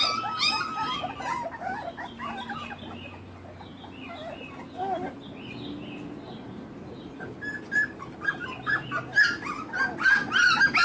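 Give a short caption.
Young Kuvasz puppies whimpering and squealing in bunches of short high-pitched cries.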